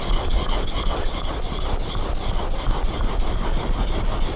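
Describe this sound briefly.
A chisel blade being sharpened on a wet whetstone: a steady run of fast back-and-forth scraping strokes of steel on stone.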